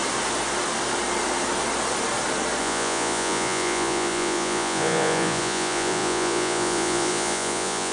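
Single-disc rotary floor buffer running steadily across a hardwood floor, together with the backpack vacuum hooked to it for dust collection, scuffing the old finish so a new coat will adhere. A steady hum joins the noise about two and a half seconds in.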